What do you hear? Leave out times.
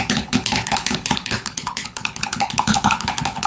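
Eggs cracked on the rim of a glass Pyrex measuring jug and dropped in, with a few sharp knocks.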